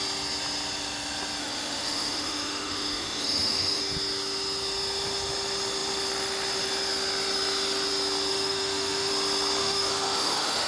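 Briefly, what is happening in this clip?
Align T-Rex 500 radio-controlled helicopter flying, its motor and rotors giving a steady high whine over a lower hum.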